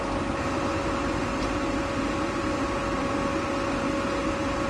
Trg Svobode, Maribor, Slovenia - maribor2012 landmark: cona b
on several sites in the city for maribor2012 european capital of culture there are large inflated lit globes on trapezoidal wooden constructions. they are kept inflated with a constant fan that blends with the surrounding soundscape.
14 June 2012, ~18:00